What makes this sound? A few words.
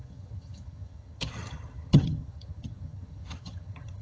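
breathing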